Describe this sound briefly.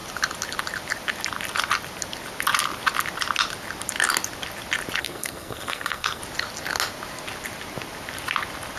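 Ragdoll cat crunching dry kibble: a long run of sharp crunches and clicks as it chews.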